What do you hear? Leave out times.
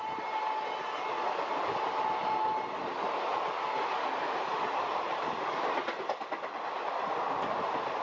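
Passenger train coaches passing at about 110 km/h: a steady, loud rush of wheels on rail with short clicks from the track.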